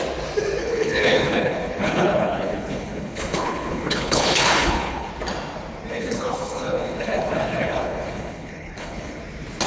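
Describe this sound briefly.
Badminton doubles play in a large hall: sharp racket strikes on the shuttlecock and footfalls on the wooden court, with players' voices and a few short high squeaks.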